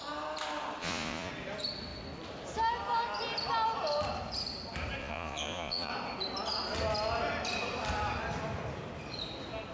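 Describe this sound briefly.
Basketball game sounds in a large echoing gym: a ball bouncing on the hardwood court, sneakers squeaking in short chirps, and players calling out to each other.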